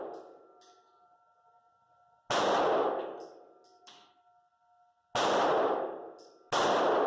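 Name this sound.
pistol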